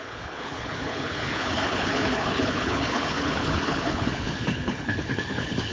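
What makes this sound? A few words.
passing train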